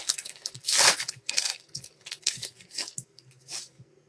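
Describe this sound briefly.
Plastic wrapping on a pack or box of trading cards being torn open and crinkled.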